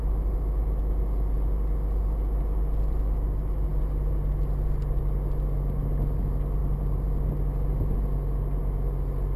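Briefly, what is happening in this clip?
Car interior: steady low drone of the engine and tyres on a paved road while driving at an even speed.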